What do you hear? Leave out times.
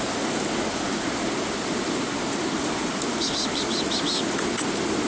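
Steady rain falling, an even hiss with no break.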